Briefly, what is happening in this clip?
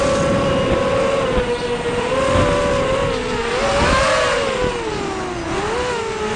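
ZMR250 racing quadcopter's brushless motors and propellers whining, heard from its own onboard camera.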